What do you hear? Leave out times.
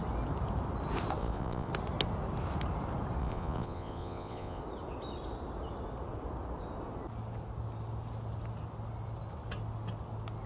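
Woodland birds chirping and singing through a quiet outdoor background.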